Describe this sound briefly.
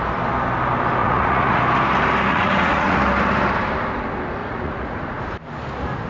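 Diesel engine of an Iveco vacuum tanker truck running steadily.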